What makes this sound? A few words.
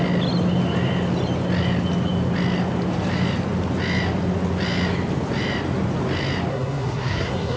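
footsteps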